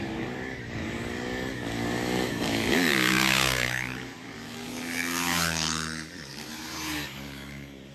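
Several motorcycle engines revving, their pitch climbing and dropping. Two louder swells come about two and a half and five and a half seconds in, as bikes rev up and pass.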